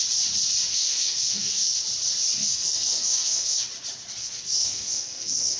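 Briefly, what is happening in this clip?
A cloth being rubbed over a chalkboard in quick back-and-forth strokes, wiping off the chalk writing.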